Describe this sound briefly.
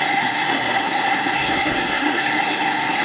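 Ceado E6P flat-burr coffee grinder grinding espresso beans straight into a portafilter, a steady motor whine with the grinding noise of the burrs.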